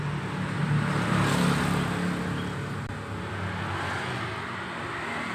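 A motor vehicle's engine running close by. It swells to its loudest about a second in, then fades slowly away, as a vehicle passing by does.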